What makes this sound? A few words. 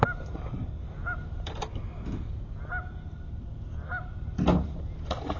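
goose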